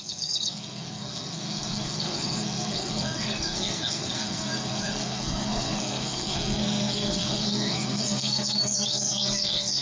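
Several birds chirping and twittering over a steady background, fading in at the start; the chirps grow thicker and louder near the end.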